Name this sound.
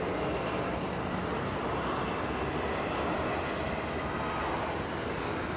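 vehicle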